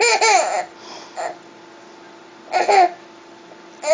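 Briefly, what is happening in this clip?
A baby laughing and babbling in short high-pitched bursts, about ten of them, with short pauses between.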